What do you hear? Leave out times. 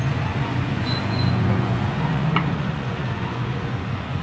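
Steady low motor rumble, like road traffic or an engine running.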